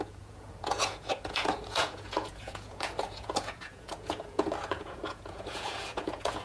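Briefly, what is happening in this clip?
Cardboard retail box being opened by hand.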